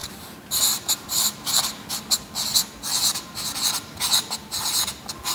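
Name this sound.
marker pen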